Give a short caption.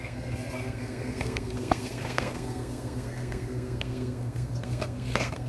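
Outdoor background of faint, indistinct voices over a steady low hum, with a few light clicks or knocks.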